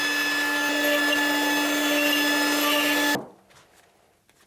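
An electric shop machine running steadily, a motor hum with hiss, that cuts off abruptly about three and a half seconds in. A few faint clicks follow.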